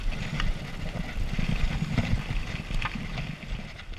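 Mountain bike riding on a dirt forest trail, heard through an on-board camera's microphone: an uneven low rumble of wind and tyres, with irregular clicks and rattles from the bike over bumps, fading away near the end.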